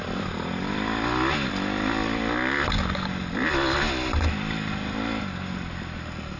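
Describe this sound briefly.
Honda CRF150R dirt bike's single-cylinder four-stroke engine revving up and down over and over as it is ridden.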